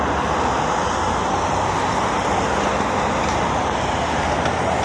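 Steady roadside traffic noise, an even rush with wind on the microphone.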